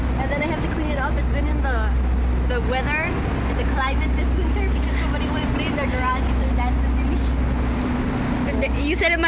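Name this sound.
city traffic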